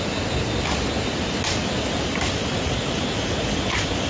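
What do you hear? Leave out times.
Insects chirping steadily.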